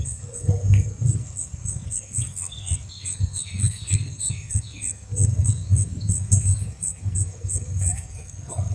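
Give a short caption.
American crow pecking at birdseed on a wooden stump, a quick irregular run of dull taps.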